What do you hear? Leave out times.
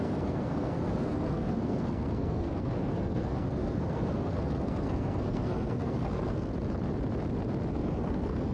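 Caterham 420R's 2.0-litre Ford Duratec four-cylinder engine running hard at racing speed, heard through wind rush on an open-cockpit onboard microphone.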